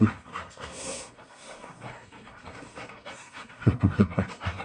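A dog panting in quick, rhythmic breaths, in two short spells: one at the start and another about four seconds in.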